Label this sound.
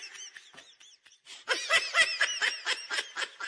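laughter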